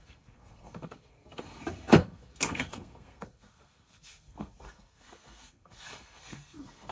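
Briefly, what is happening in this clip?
Handling noises from a bedside crib.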